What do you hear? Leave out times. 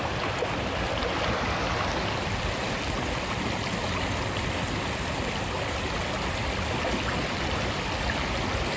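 Shallow creek water running over rocks.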